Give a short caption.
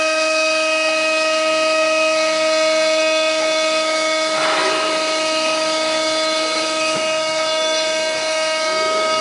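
The hydraulic drive of a coil shaping press runs with a steady pitched whine while the press forms the windings of a water pump motor stator.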